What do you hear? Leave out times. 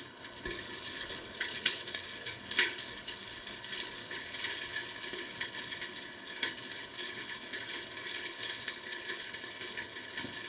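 Hot oil sizzling and crackling steadily on the stove.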